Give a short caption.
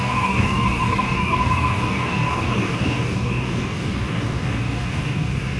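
Sydney Trains Waratah double-deck electric train running through the station without stopping.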